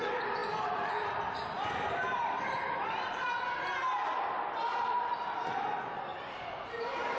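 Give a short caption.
A basketball bouncing on a hardwood court during live play, with players' and spectators' voices. The sound echoes around a large gym.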